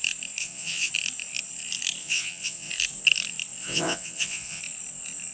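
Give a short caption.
Insects calling in the undergrowth.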